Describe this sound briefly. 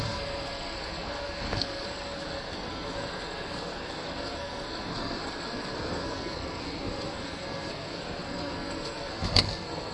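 Steady road and engine noise heard inside a moving car at highway speed.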